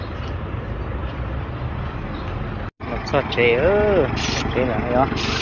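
A vehicle engine idling with a steady low hum. The sound drops out for a moment about halfway through, then a voice speaks briefly and a plastic bag rustles near the end.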